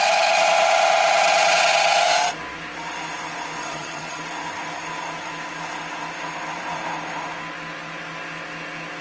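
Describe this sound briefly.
A CNMG-insert boring bar cutting in an MX-210V benchtop lathe, giving a loud, high squeal.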